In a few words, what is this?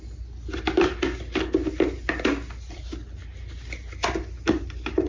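vacuum dust bin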